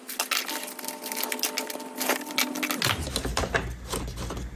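Paper cash being handled and set out: soft crinkling and rustling with scattered light taps and clicks.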